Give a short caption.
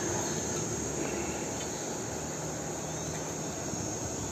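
Insects trilling steadily in a high, continuous drone, heard faintly over low outdoor background noise.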